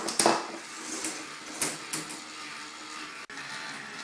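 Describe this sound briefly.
K'nex ball-machine lift running: its small motor and plastic chain and gears make a steady whirring rattle, with a few sharp plastic clacks.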